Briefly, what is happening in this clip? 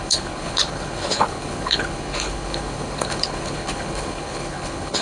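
People chewing food close to the microphone: soft, irregular mouth clicks and smacks, about fifteen over the stretch.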